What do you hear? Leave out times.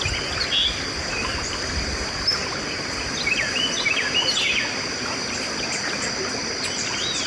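Field recording beside a wooded creek: several birds singing short chirping phrases over a steady high-pitched insect buzz and a constant background hiss.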